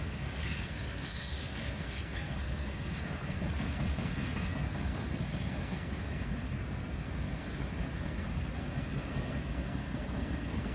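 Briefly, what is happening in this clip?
CSX freight train of heavily loaded flatcars rolling past: a steady heavy rumble of steel wheels on the rails with clickety-clack over the rail joints.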